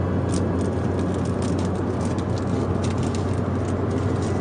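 Road and engine noise heard inside a moving car's cabin: a steady low hum with many light, quick crackling clicks over it from about half a second in.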